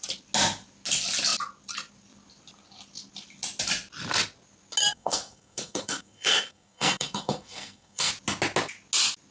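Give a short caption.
Close-miked food-preparation sounds: a long series of separate clicks, taps and wet squelches from deveining raw prawns with a knife and handling ingredients and bottles on a wooden board.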